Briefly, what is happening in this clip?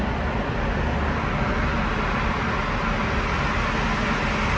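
A car driving at motorway speed, heard from inside the cabin: a steady low rumble of tyres and engine.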